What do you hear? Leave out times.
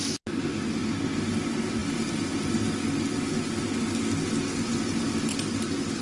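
Ground shallot, garlic and chili paste sizzling as it fries in oil in a pan, stirred with a spatula.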